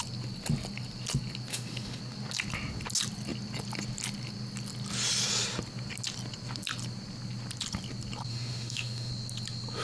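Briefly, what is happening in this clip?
Close-miked mouth sounds of a person eating rice with rendang and squid by hand: wet chewing with many sharp lip smacks and clicks at an uneven pace, and three short rushes of noise. A steady low hum runs underneath.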